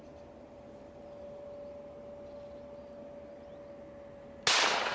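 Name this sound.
shotgun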